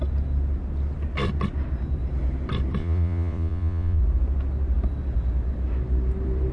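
Steady low outdoor rumble, with a few light knocks about a second and a half and three seconds in as a plastic engine-oil bottle is handled against a Honda CBR150R's oil filler during a top-up.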